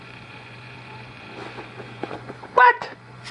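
A steady low hum, then nearly two and a half seconds in one short, high-pitched vocal squeal from a baby taking her first taste of spoon-fed puree.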